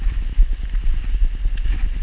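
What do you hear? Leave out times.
Low, buffeting rumble of wind and motion on a moving action-camera microphone, over the crunch of snow underfoot as a person and a Siberian Husky on a leash travel along a snowy path. Short sharp clicks come through every so often.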